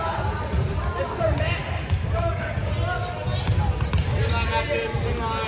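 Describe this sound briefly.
Volleyball match in a reverberant gym: the ball bouncing on the floor and being struck, with indistinct players' and spectators' voices.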